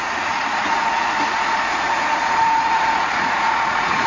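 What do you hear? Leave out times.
A diesel multiple unit passes slowly at close range, its underfloor diesel engines running.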